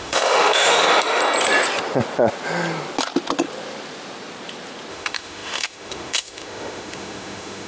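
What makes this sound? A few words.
pistol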